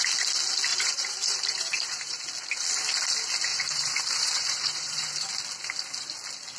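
Potato pieces deep-frying in hot oil in a steel karahi: a steady hissing sizzle with scattered pops and crackles, fading gradually toward the end.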